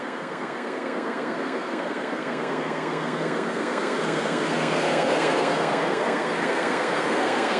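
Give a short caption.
Road traffic: cars, SUVs and a pickup driving through an intersection, their tyre and engine noise swelling and fading as each one passes, with several louder passes.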